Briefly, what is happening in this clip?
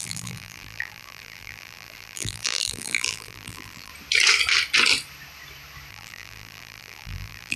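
Plastic Blu-ray cases being handled: a case snapped open and shut and cases clacking against each other as one is put back into a row. The sound is a series of sharp clicks, snaps and short clattery bursts at irregular intervals.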